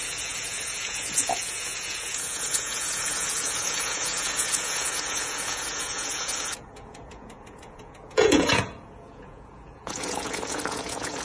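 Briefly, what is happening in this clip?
Sliced onions, ginger and garlic sizzling steadily in a stainless steel pot, stirred with a wooden spoon that knocks against the pot a few times; the frying goes on with chicken thighs browning among the onions.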